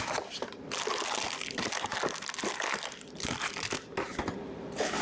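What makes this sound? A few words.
card packs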